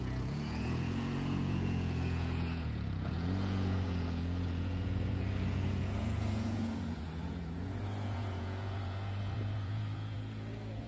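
Auto-rickshaw engine revving as it pulls away, its pitch rising and falling, then running at a steady drone as it drives off.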